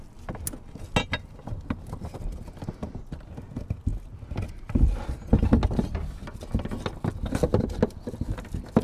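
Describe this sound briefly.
Irregular knocking, rubbing and clicking of hand and arm working under a motorhome's raised rooftop solar panel, reconnecting the solar cable connectors.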